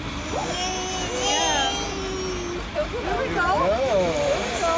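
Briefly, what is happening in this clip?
A high-pitched voice vocalizing without clear words, with a low, steady engine rumble underneath.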